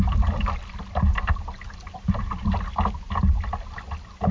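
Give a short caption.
Small choppy waves slapping and knocking against a kayak's hull as it moves through the water, in irregular thumps and splashes over a steady low rumble, heard through a camera mounted on the bow.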